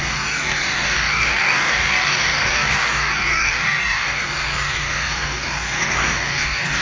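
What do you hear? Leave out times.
High-pressure washer spray hissing against a brick wall, swelling and fading in slow waves as the wand sweeps back and forth, over a steady low engine hum. A few short sharp clicks.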